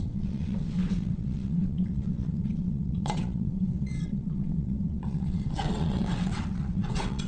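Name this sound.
cutlery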